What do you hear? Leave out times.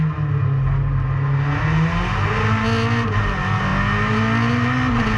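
Renault Clio RS Proto race car's four-cylinder engine, heard from inside the cockpit. It revs up and drops back again and again as the car accelerates, shifts and brakes.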